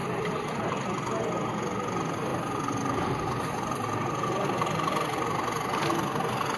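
Steady hubbub of many people talking at once in a large hall, with no single voice standing out.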